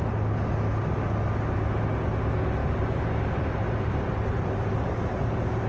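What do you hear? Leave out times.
Cabin sound of a 2011 New Flyer D60LFR articulated bus cruising on the freeway: the steady low drone of its Cummins ISL9 inline-six diesel mixed with road and tyre noise, with faint whining tones above it and a few light clicks.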